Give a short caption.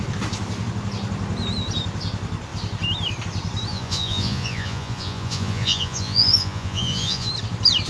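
Short, high chirps and calls of a juvenile oriental magpie-robin (kacer), scattered throughout, over a low engine drone that swells and fades several times.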